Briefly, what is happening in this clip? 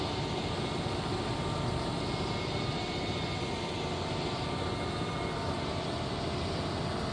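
Liugong motor grader's diesel engine running steadily, a heavy drone.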